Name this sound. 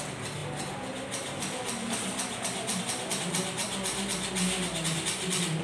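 flour sifter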